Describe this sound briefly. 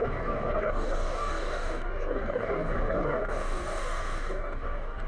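A scuba diver breathing through a regulator underwater.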